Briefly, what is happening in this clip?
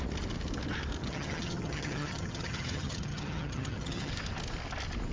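Mountain bike riding down a dirt trail: wind buffeting the microphone over the roll of the tyres on dirt, with scattered clicks and knocks from the bike and the ground.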